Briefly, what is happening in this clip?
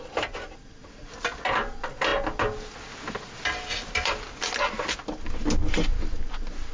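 Plastic bags and packets crinkling and rustling as they are handled, with a run of clicks and knocks of things being set down on a table.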